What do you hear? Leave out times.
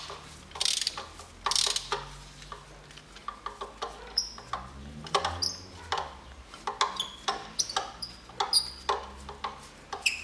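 Irregular clicks and short metallic clinks from a socket wrench on a long extension, as a seized spark plug is worked back and forth in the cylinder head of a Mitsubishi 4G15 engine.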